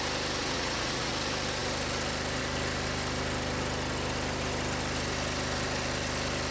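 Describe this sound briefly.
Briggs & Stratton V-twin lawn tractor engine running steadily at a constant speed.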